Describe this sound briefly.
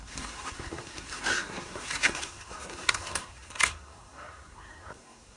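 Handling of a plastic-cased set of Copic Sketch markers.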